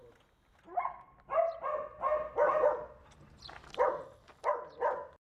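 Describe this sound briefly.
Mostly a person talking in short phrases, partly in Bosnian, with a dog's sounds now and then among the speech.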